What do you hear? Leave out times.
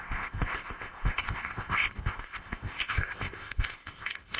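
Running footsteps crunching in snow on a paraglider launch run.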